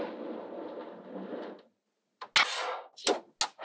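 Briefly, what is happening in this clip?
Small magnetic balls clicking sharply as strips and blocks of them are snapped onto a magnet-ball panel, in quick clusters of clacks with short pauses between. Softer stretches of rattling come between the clusters, the longest near the three-quarter mark.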